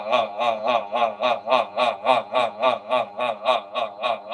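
A man holding one low sung vowel while bouncing his body from the knees, so the tone wobbles in pitch and loudness about four times a second. It is a bouncing voice exercise that lets the body's bounce shake the sound.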